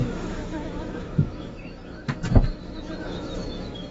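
Asian honeybees (Apis cerana indica) buzzing faintly around a freshly closed hive, with a few knocks about one and a half and two and a half seconds in as the hive lid is settled and weighted with a stone.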